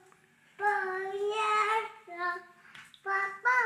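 A high solo voice singing unaccompanied, holding long notes in short phrases with brief pauses between them.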